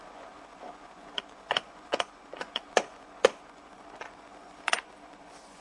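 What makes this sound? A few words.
metal clicking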